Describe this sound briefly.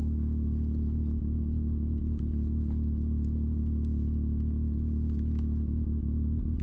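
Can-Am Maverick X3 side-by-side's turbocharged three-cylinder engine idling steadily, with a few faint clicks over it.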